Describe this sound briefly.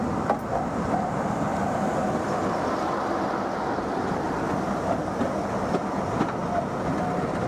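Diesel-hauled passenger train running past a station platform.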